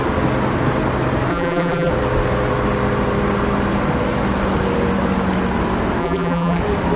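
City bus running, heard from inside the cabin: a steady engine rumble with a drone, and a whine that rises in pitch near the end.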